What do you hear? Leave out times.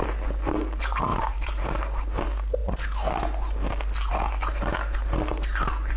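Crushed ice being crunched and chewed between the teeth, close to a clip-on microphone.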